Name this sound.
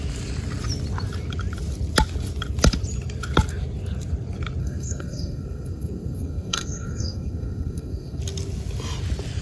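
stone pounding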